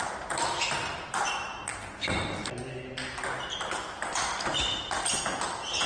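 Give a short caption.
Table tennis rally: the ball clicking off the paddles and bouncing on the table in quick succession, each hit a sharp click with a short ringing ping.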